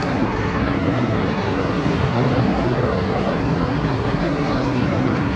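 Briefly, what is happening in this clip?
Steady outdoor background noise with no distinct events.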